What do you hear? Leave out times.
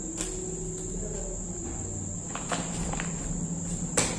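A cricket's steady, high-pitched trill, with a few light clicks and taps over it.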